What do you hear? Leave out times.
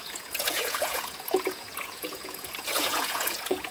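Water trickling into a wooden log trough.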